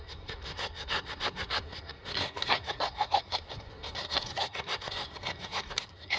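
Small pocket saw cutting through a wooden stick, trimming the end of a stake, in rapid back-and-forth strokes, several a second, with a brief pause near the end.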